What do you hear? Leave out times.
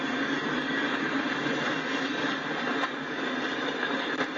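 Freight train tank cars rolling past: a steady noise of steel wheels running on the rails, with a few faint ticks.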